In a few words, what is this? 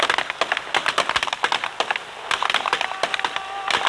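pistol shots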